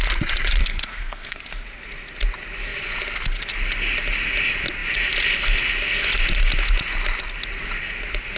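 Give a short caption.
Skis sliding over snow with a rushing hiss, and wind buffeting the camera microphone.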